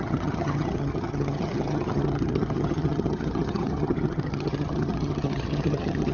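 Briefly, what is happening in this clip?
A boat's motor running steadily as the gigging boat moves through shallow water.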